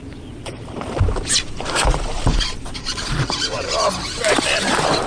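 Hooked largemouth bass thrashing and splashing at the water's surface beside a bass boat as it is reeled in, with a few dull thumps about one to two and a half seconds in.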